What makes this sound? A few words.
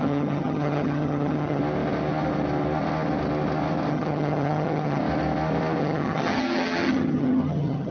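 motorcycle engine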